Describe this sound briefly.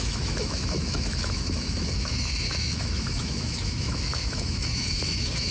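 A steady, high-pitched chorus of insects, with a few faint clicks and knocks.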